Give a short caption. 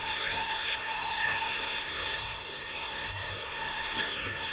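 Electric sliding compound miter saw running and cutting through a wooden strip: a steady motor-and-blade whine that wavers up and down in pitch as the blade bites the wood.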